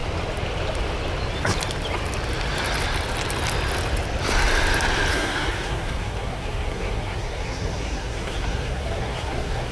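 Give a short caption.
River water flowing steadily over a shallow riffle.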